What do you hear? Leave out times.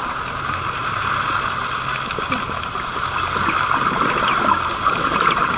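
Underwater sound on a scuba dive.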